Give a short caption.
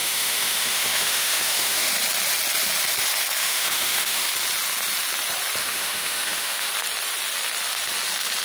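Oncom and greens sizzling as they are stir-fried in a pan, with a steady hiss.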